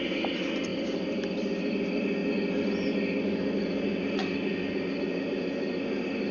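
Insects trilling steadily in a high, unbroken tone over a loud, steady low hum.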